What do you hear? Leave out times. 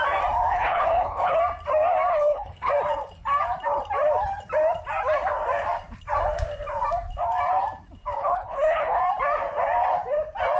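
A pack of rabbit hounds baying as they run a rabbit's track.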